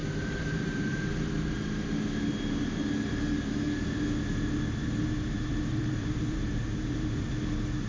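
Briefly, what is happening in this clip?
Diesel tractor engine running steadily while driving.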